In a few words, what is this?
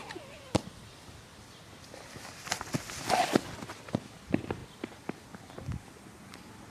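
yell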